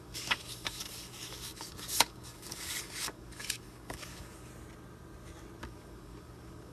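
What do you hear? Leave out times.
Vintage paper ephemera (printed labels, old documents and a used postcard) rustling, crinkling and tapping as it is picked up, turned over and laid down by hand, in scattered bursts with a few sharper taps. A faint steady hum sits underneath.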